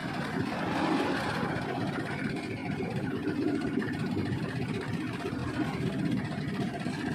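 Steady engine noise of vehicles, like road traffic running in the background.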